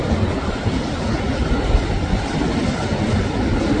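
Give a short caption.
Motorboats running through a choppy inlet: a steady low rumble of outboard engines mixed with the wash of water and waves.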